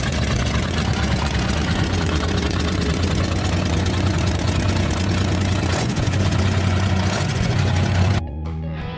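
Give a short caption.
Early-1960s Chevrolet 327 small-block V8, fed by three two-barrel carburettors, idling steadily and loudly.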